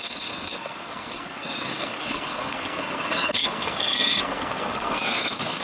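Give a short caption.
Turning chisel cutting into a log spinning on a wood lathe.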